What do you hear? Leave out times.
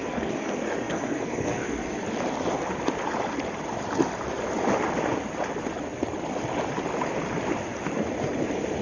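Small sea waves washing over and around shoreline rocks: a steady rush of surf with some swelling surges.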